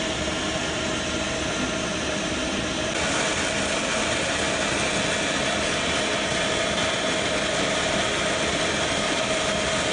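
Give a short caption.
Propane torch burning steadily into a small homemade forge.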